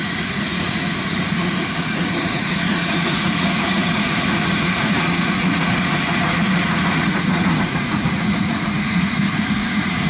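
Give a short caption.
Narrow-gauge steam locomotive working a train of wagons, growing steadily louder as it approaches.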